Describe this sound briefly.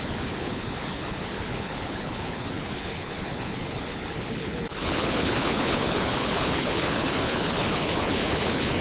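Rushing whitewater of a mountain stream and waterfall: a steady rushing noise.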